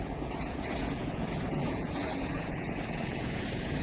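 Heavy excavator engine running during demolition work, with a couple of louder knocks near the middle.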